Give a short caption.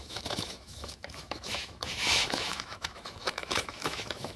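Hands opening a gaming mouse's cardboard retail box: irregular crinkling, tearing and rustling of packaging, with sharp clicks and scrapes.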